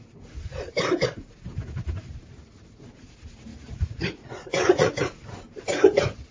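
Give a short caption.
Sponge scrubbing a stainless steel sink and drainer.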